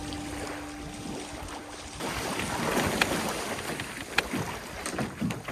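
Small waves lapping at a sandy shore, then wind on the microphone and water splashing around someone wading in shallow water beside canoes, with a few sharp knocks.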